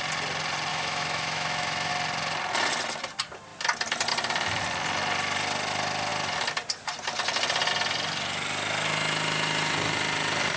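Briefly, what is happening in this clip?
Wilesco model steam engines running on compressed air for their final test run: a fast, steady mechanical clatter from the piston and valve gear, broken by three short pauses.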